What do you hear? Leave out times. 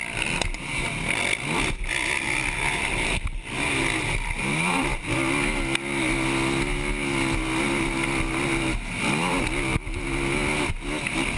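Yamaha YFZ450R quad's single-cylinder four-stroke engine at racing speed, its pitch climbing and dropping again and again as the rider opens and shuts the throttle through the gears, heard from a helmet-mounted camera.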